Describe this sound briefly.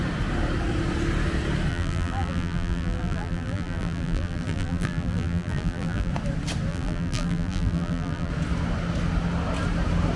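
Outdoor street ambience beside a beachfront road: a steady low rumble of road traffic with indistinct voices of people nearby.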